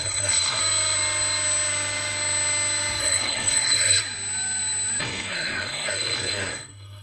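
Electric hydraulic pump of an RC teleloader running with a steady high whine while the boom is raised. Its pitch wavers and drops about halfway, and it stops near the end as the boom reaches the top. The pump is mixed to switch on only while the boom is being moved and to shut off as soon as it stops.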